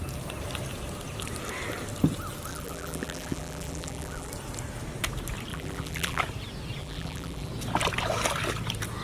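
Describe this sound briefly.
Water sloshing and splashing in a few short bursts.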